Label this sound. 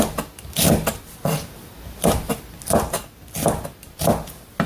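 knife chopping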